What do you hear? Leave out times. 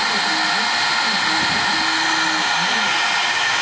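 CNC router spindle running steadily at high speed while its engraving bit mills traces into a copper-clad PCB. Lower motor tones rise, fall and hold as the machine's axes move the bit along the traces.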